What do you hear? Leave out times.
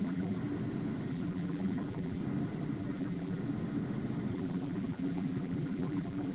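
Steady cabin noise of an airliner in flight, low on its approach to land: a deep, even rush of engine and airflow noise with a faint, steady high whine from the engines.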